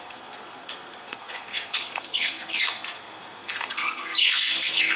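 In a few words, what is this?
budgie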